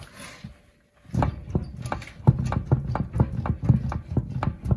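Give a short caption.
Ford F-250 Highboy front wheel assembly knocking as the wheel is shaken by hand.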